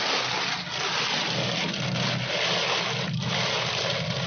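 Plastic bags rustling and water sloshing as bags of catfish fry floating in a tarpaulin pond are handled; an uneven noise that swells and dips every half second or so.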